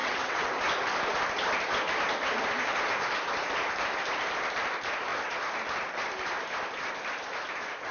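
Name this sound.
applause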